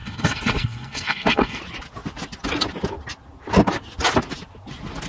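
Hand tools being handled at a wooden tool chest and workbench: irregular knocks and clicks of wood and metal, the sharpest about one and a half seconds in.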